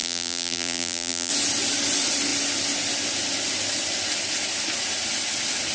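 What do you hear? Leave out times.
Pieces of beef sizzling on the hot grate of a portable gas grill, a steady hiss, with tongs turning them now and then. A faint steady hum sits underneath.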